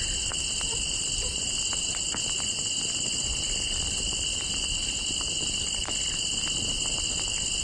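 A steady chorus of crickets, with scattered sharp crackles and pops from a small campfire, two louder pops about two and a half and six seconds in.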